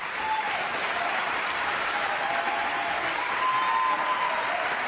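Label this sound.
audience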